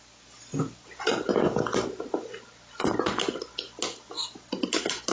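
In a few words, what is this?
handling noise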